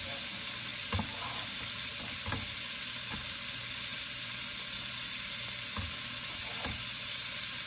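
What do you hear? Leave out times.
Chuck roast cubes sizzling as they sear in hot bacon fat in an enameled Dutch oven: a loud, steady hiss with scattered crackles.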